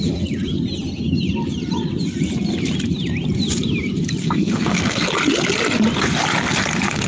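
Water trickling and dripping from a fish-filled mesh net lifted out of shallow water, growing louder and splashier from about four and a half seconds in as the catch is tipped into a cloth bag.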